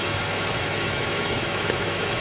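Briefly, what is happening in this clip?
Electric stand mixer switched on.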